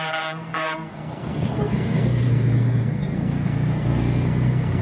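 A horn sounds loudly for about the first second as a Scania 113H 360 truck drives past, then its six-cylinder diesel engine runs in a steady low drone that swells as it passes and stays loud to the end.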